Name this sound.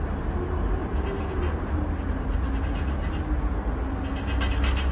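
hand work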